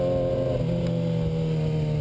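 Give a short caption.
Inline-four sport bike engine heard from the rider's seat.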